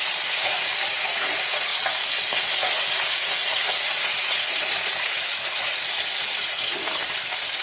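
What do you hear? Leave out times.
Small bata fish frying in mustard oil in a pan, a steady sizzle throughout.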